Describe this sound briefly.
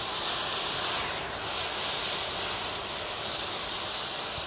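Bundled safety match heads igniting one after another in a chain reaction.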